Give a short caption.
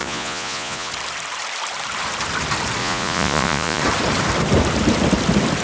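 Steady rain-like hiss with low rumbles of thunder swelling a few times.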